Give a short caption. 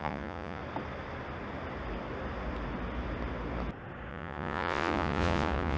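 Wind rushing over the microphone outdoors.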